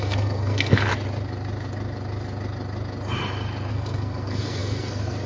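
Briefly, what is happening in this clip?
Ford Fiesta 1.4 TDCi four-cylinder diesel engine idling steadily.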